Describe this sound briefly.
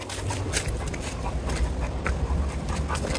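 Footsteps of a walker and a leashed dog on a rocky trail strewn with dry leaves: scattered crunches and scuffs.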